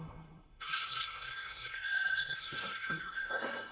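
Telephone ringing: one long ring of about three seconds starts about a second in and cuts off near the end.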